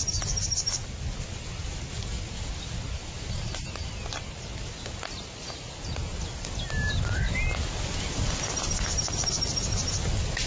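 Outdoor nature ambience: birds calling, with a high, rapid trill near the start and again near the end, and a short rising chirp about halfway. Scattered clicks and a steady low rumble run underneath.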